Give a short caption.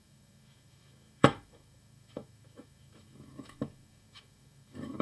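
Steel cross guard and stiletto blade handled on a workbench.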